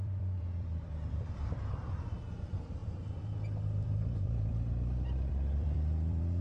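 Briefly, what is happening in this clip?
2002 Honda Goldwing's flat-six engine and exhaust, heard close to the pipes while riding.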